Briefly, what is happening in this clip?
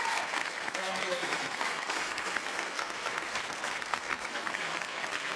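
Audience applauding steadily.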